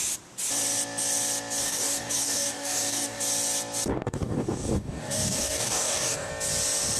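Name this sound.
spray gun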